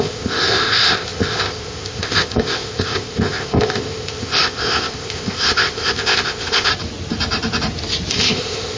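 Pencil drawing on paper: faint, short scratching strokes coming and going, with a few light, sharp taps about two and a half to three and a half seconds in.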